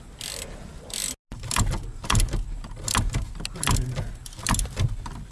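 Socket ratchet clicking in short strokes, about five sharp ones just under a second apart after a brief dropout, as the vacuum brake booster's mounting nuts are backed off under the dash.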